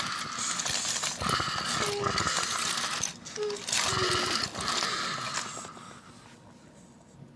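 Small toy-train motor whirring steadily, with short breaks and light clacks of wooden and plastic toy train cars being handled; the whirring stops about six seconds in.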